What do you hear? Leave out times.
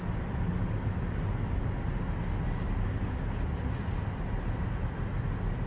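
Steady road noise of a car driving along a highway: an even low drone of tyres and engine with a fainter hiss above it, unchanging throughout.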